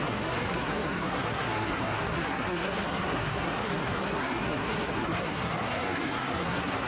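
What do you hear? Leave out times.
Steady rush of airflow and motor noise picked up by the onboard camera of an FPV Raptor radio-controlled plane in flight.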